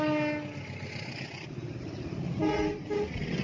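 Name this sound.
train horn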